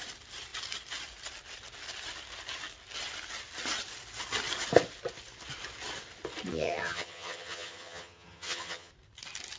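Packaging being unwrapped by hand: crinkling and tearing rustles, with one sharp click about five seconds in.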